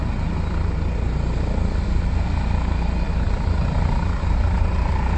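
Helicopter running on the ground with its main rotor turning: a steady rotor and turbine engine noise, heaviest in the low end.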